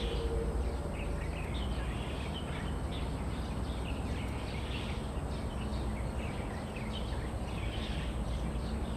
慈能宮, Xincheng Township - In front of the temple
In front of the temple, Birds, The weather is very hot
Zoom H2n MS+XY
Hualien County, Taiwan, 27 August 2014